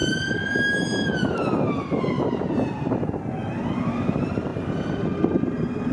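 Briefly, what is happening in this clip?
UK emergency vehicle sirens.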